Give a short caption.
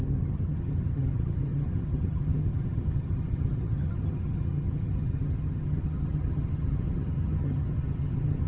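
Steady cabin rumble inside a Boeing 737-800 on descent, heard from a window seat over the wing: the CFM56 turbofans and rushing airflow, with a faint steady whine above the rumble.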